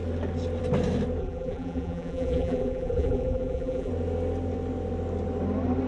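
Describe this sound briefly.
Excavator's diesel engine running steadily under the cab, with a hydraulic whine that shifts in pitch as the joystick is worked.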